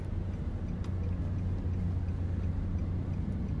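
Steady low rumble of a moving car heard inside its cabin: engine and road noise while driving along.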